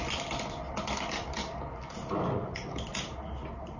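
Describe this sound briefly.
Thin plastic water bottle crackling in the hand, with a quick, irregular run of sharp clicks as it is gripped and its cap is twisted closed.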